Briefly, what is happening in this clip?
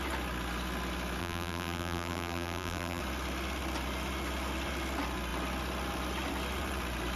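Engine of a Ditch Witch HT52132 trencher-backhoe running steadily and loudly at close range.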